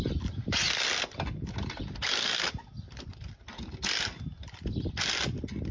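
Cordless power driver running in four short bursts, tightening the nuts of wire-rope cable clamps one after another.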